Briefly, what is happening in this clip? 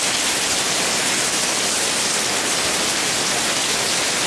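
Heavy rainy-season downpour pouring steadily onto a waterlogged yard: a dense, even hiss of rain with no let-up.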